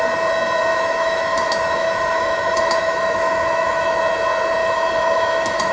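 Steady hum of running equipment, several fixed tones held without change, with four faint double clicks spread through it.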